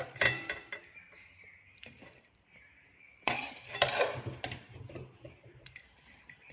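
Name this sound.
spatula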